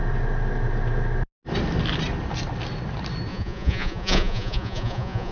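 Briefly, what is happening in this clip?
RV rooftop air conditioner starting up.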